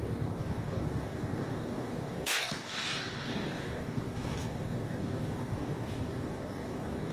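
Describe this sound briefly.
A single shot from a Barrett M99 .50 BMG rifle fitted with a Mojave suppressor.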